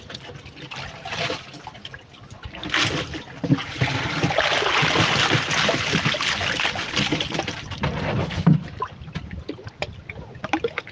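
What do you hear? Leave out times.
Water sloshing and trickling as a rubber-bucket catfish trap is hauled up by its line beside a wooden canoe and lifted from the river, water pouring out of it in two longer spells, with a couple of sharp knocks against the boat.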